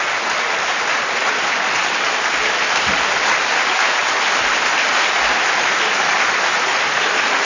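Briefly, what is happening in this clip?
An audience applauding steadily and without a break, a dense clatter of many hands clapping, with a few voices faintly under it.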